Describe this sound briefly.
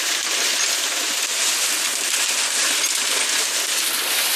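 Teagle Tipmix PTO-driven cement mixer turning, its drum churning a gritty, clattering run of clicks and rattles from the mix tumbling inside.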